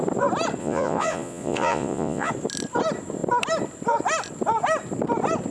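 English Springer Spaniels barking excitedly in quick, high yelping barks that rise and fall in pitch, about two or three a second without a break.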